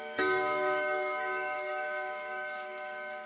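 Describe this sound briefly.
Bim-bam strike of a Hermle 151-030 regulator clock movement.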